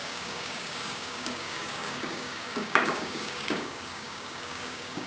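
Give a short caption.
Oyster mushrooms and onion paste sizzling in oil in an iron kadhai, with a few scrapes of a spatula stirring them. The mix is being stirred until the onion paste's water cooks off.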